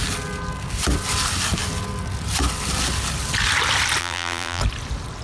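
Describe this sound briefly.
Three sharp knocks.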